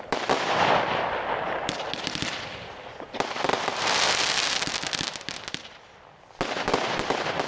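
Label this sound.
fireworks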